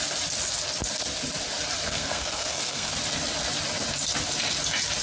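Hot cooking oil sizzling in a pan around stuffed bread pieces frying in it: a steady hiss with scattered small crackles.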